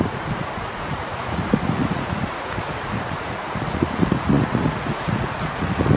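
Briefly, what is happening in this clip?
Wind blowing on the microphone.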